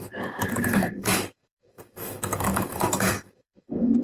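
Typing on a computer keyboard: two quick runs of key taps, each ending in a single louder keystroke.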